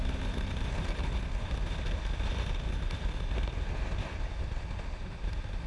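Wind buffeting the microphone over the rumble of a motorcycle running at road speed, a steady dense low roar.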